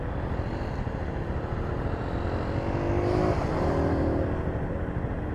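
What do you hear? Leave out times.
Helmet-camera audio from a moving Honda CG 150 Fan motorcycle: wind rushing over the microphone, with the single-cylinder engine underneath.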